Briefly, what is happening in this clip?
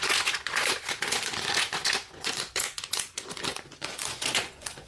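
Thin clear plastic zip-top bags crinkling and rustling as they are handled, in irregular crackles with small clicks.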